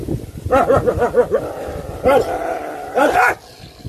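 Street dogs barking: a quick run of short yaps about half a second in, a longer drawn-out call, then louder single barks near the end.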